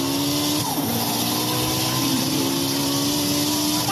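Simulated race-car engine sound from the Gran Turismo driving game, running steadily with its pitch slowly rising and falling back twice, about a second in and a little after two seconds.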